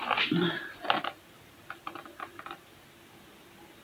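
Pages of a hardback book being turned and handled: a bunch of rustles and taps in the first second or so, then a few lighter clicks.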